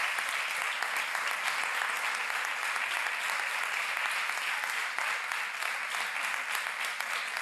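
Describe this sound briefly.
Audience applauding steadily, a long run of dense clapping without a break.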